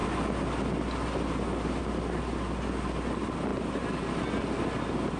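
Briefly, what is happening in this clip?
Steady engine and road noise heard from inside a moving van.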